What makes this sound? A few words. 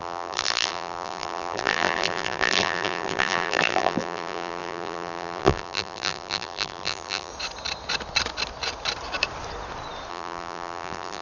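knife scraping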